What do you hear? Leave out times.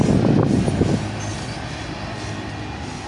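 Double-stack container freight train rolling past: a steady rumble and rush of steel wheels on the rails.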